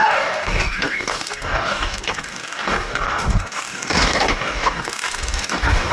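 Mountain bike clattering and rattling over rough trail, with many irregular clicks and knocks and a louder knock about four seconds in.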